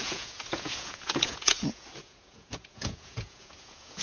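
Scattered clicks, knocks and rustles of an extension cord and its plug being handled, with a few dull thuds in the middle.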